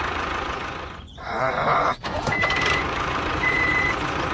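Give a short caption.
Small electric motor of a homemade toy tractor running steadily with a whine.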